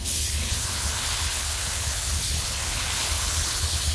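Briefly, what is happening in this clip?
Gravity-feed spray gun hissing steadily as compressed air atomises paint onto a camper van's body panel, with a steady low hum beneath.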